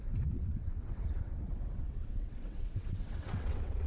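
Wind buffeting the microphone of a skier's camera during a run, a heavy gusting rumble, with the hiss of skis scraping across packed snow in a turn about three and a half seconds in.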